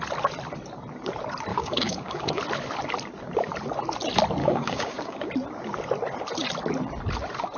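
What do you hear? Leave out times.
Kayak paddle strokes in calm lake water: the blades dip and pull through the water, with irregular small splashes and drips coming off the paddle.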